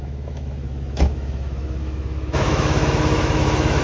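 Mercedes-Benz W124 300E's M103 3.0-litre straight-six idling steadily and smoothly. A single thump comes about a second in, and about two and a half seconds in the idle suddenly becomes louder and fuller as it is heard at the open engine bay.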